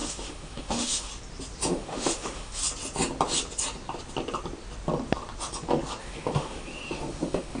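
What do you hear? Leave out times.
A Siberian Husky puppy and a Springador playing on a tiled floor: irregular scuffling and clicking of claws on the tiles, with mouthing and snuffling noises around a ball.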